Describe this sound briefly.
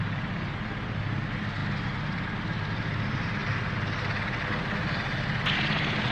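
Aircraft turbine engine running on an airfield: a loud, steady rushing noise over a low rumble.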